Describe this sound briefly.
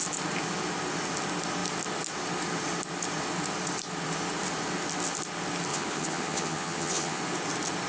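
Soft wet squishes and light ticks from gloved fingers pressing and bending a piece of shape memory gel, softened by hot water, over a steady room hum. The ticks are scattered and irregular.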